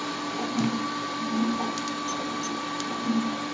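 Type A Machines Series 1 Pro 3D printer printing nylon: a steady fan hum, with short stepper-motor buzzes recurring every second or so as the print head moves and the extruder retracts between the two cylinders, and a few faint ticks.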